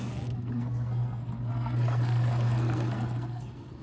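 Portable twin-tub washing machine starting its wash cycle: the motor gives a steady low hum while the agitator churns the water in the tub. The sound drops noticeably near the end.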